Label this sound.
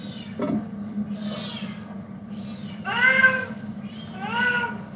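cat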